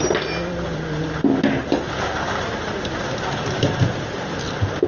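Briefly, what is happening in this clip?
Steel spanner and socket clinking and knocking against a car starter motor as its through-bolts are undone: a scattered series of short metal clicks and taps.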